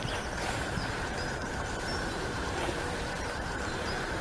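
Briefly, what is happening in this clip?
Birds singing at dawn: many short chirps and whistles, scattered throughout, over a steady outdoor hiss with a constant faint high tone.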